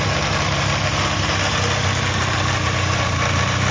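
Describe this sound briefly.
Yamaha XJ600S Diversion's inline-four engine idling steadily.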